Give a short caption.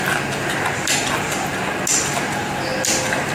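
Close-up mouth sounds of chewing crisp raw fruit.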